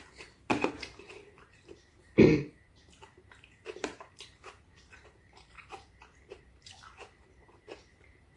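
A person chewing and crunching a Thai beef salad close to the microphone, with small clicks of a metal fork picking through a plastic container. There is one louder knock about two and a half seconds in.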